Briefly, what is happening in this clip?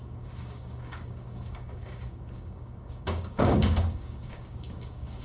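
Wooden classroom door shutting.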